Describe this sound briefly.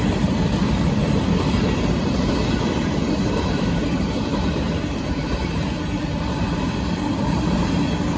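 Covered hopper cars of a Union Pacific grain train rolling past close by: a steady, continuous noise of steel wheels running on rail.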